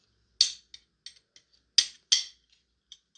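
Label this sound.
metal tools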